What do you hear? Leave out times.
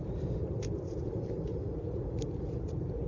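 A roasted sweet chestnut being peeled by hand: scattered small cracks and clicks as the shell and skin come away, over a steady low rumble.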